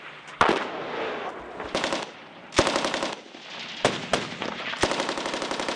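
Belt-fed general-purpose machine gun firing: a single shot, two short rapid bursts, a couple of single shots, then a long sustained burst from about five seconds in.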